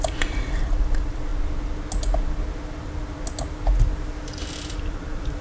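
A few light computer mouse clicks, some in quick pairs, over a faint steady hum.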